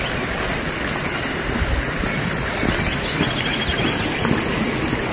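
Steady rushing of a creek flowing alongside.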